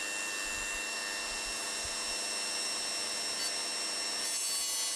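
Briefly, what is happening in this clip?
Handheld rotary tool with a small cut-off disc running at high speed, cutting into a white plastic crimp-connector housing.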